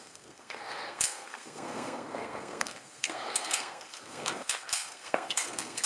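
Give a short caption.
Handling noise from a hand-held camera.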